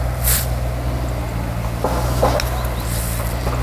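A single sharp click of a putter striking a golf ball, a little past halfway, over a steady low background hum.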